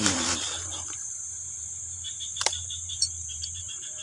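Steady high-pitched drone of insects. A short voice sound comes about a quarter second in, and a single sharp click comes a little past halfway.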